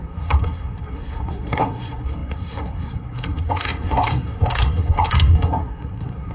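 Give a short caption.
Handling noise of a heavy power input cable being pushed up through a cable gland into a metal junction box: rubbing with scattered knocks and clicks.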